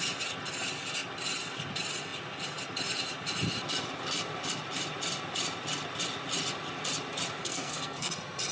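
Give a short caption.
Wood lathe roughing a spinning square wooden blank into a round.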